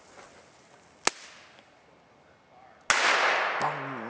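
Small fireworks going off: a single sharp crack a little over a second in, then a much louder blast about three seconds in whose crackling noise trails off.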